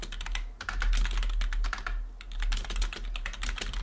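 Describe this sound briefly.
Fast typing on a computer keyboard.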